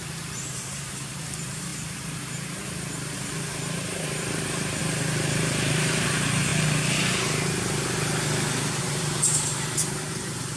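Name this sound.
vehicle engine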